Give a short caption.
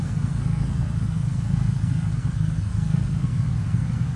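A low, steady engine hum with no change in pitch.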